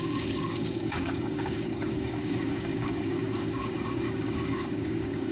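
Seasoning sauce with coconut water simmering and sizzling in a frying pan as a spatula stirs it, with one sharp knock of the spatula against the pan about half a second in. Under it runs a steady low machine hum, such as a kitchen fan.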